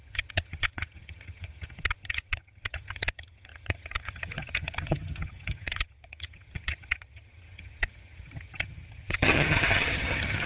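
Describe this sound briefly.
Close lightning strike: scattered sharp crackles and clicks on the microphone.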